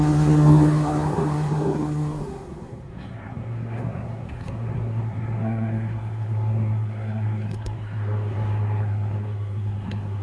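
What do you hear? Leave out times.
A-29 Super Tucano's single turboprop engine and propeller passing overhead with a loud, steady drone.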